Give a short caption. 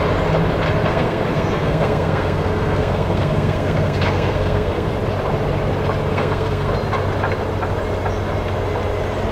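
Demolition excavator with a hydraulic crusher attachment working on a building: a steady heavy diesel engine hum.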